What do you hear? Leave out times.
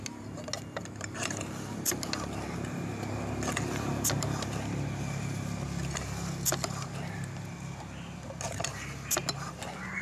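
Sharp clicks and clacks of a Sharp Tiger pump-action air rifle being handled and its pump lever worked, a dozen or so knocks at irregular spacing. A vehicle passes in the background.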